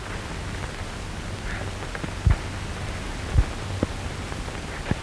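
Steady hiss of an old optical film soundtrack, with two low thumps about a second apart near the middle and a few faint clicks.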